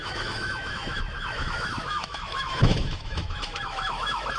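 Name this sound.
police siren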